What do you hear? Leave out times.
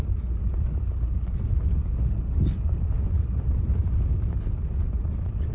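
Steady low rumble of a vehicle driving over rough ground.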